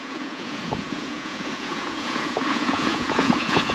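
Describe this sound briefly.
Crunching and scraping on snow, with wind on the microphone.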